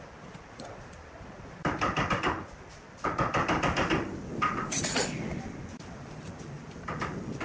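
Steel try squares and rulers clattering as they are handled and laid on a wooden bench and wood disc, in two quick runs of rattling taps, with a bright metal clink about five seconds in as a square is set down.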